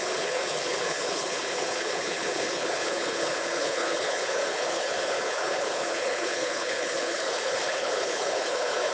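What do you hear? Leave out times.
A few light handling clicks.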